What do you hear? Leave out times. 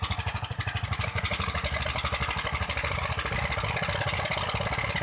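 Single-cylinder 'dompeng' diesel engines on a sand-mining raft, driving the sand-suction pump and running loud and steady.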